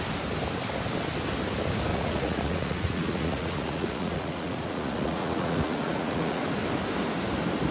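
Ocean surf breaking on a sandy beach: a steady, even rush of waves with no single breaker standing out.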